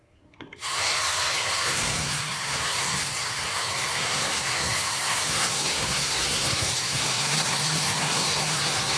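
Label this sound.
angle grinder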